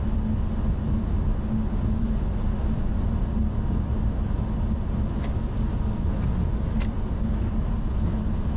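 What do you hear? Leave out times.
Steady low road and tyre rumble heard inside the cabin of a Tesla electric car driving on a snow-covered highway, with no engine note.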